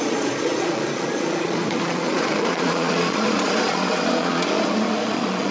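A motor vehicle engine running with a slowly shifting pitch, with a few light clicks from plastic and metal parts being handled.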